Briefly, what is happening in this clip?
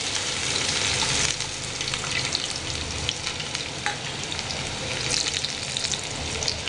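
Diced onion sizzling as it goes into hot oil in a frying pan, a steady hiss with scattered crackles.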